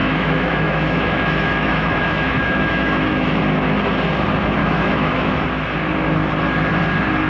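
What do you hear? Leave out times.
Cessna 208 Caravan's Pratt & Whitney PT6A turboprop engine running at low taxi power: a steady propeller drone with a high turbine whine over it.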